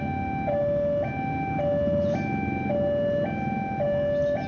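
Railway level-crossing warning alarm sounding a repeating two-tone signal, switching between a higher and a lower tone about every half second to warn of an approaching train. Under it runs the low rumble of a diesel locomotive engine working slowly up the grade.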